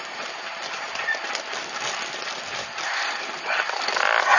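Paper rustling and being handled over a steady hiss, with a louder rustle near the end.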